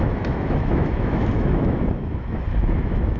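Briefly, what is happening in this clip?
Wind buffeting an action camera's microphone in a loud, steady rumble, broken by a few sharp knocks.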